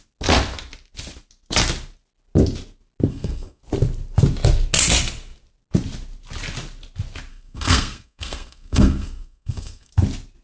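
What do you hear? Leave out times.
High-heeled pumps stamping and treading on a pile of food on a metal checker-plate floor.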